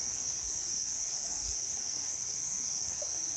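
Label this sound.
insects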